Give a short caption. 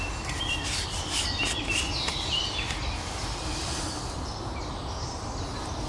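Woodland birds chirping and singing, many short high calls, with clicks and rustling from things being handled.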